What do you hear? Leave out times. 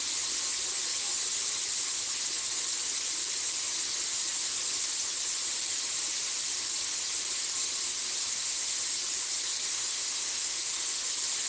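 Steady high-pitched hiss of night-time outdoor ambience, with a faint steady tone underneath.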